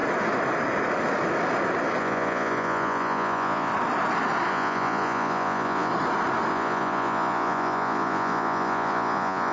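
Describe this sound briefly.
Bernzomatic air/propane hand torch burning into a small furnace's firebox: a loud, steady, even rush of flame noise.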